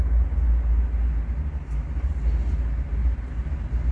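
Steady low rumble and hum with no speech.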